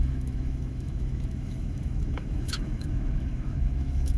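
Car engine and tyres rumbling steadily as heard from inside the cabin while driving, with a few light clicks about halfway through and again near the end.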